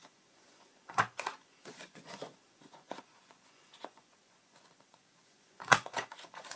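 Plastic envelope punch board punching notches into card stock, with sharp clacks about a second in and a louder cluster near six seconds, and light clicks and rustles of the stiff card being slid and turned on the board between them.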